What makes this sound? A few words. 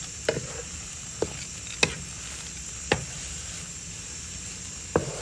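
frying pan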